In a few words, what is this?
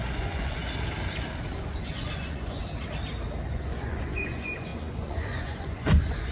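car door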